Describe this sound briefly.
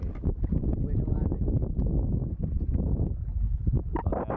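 Loud, gusty low rumble of wind buffeting the microphone on an open boat on the water.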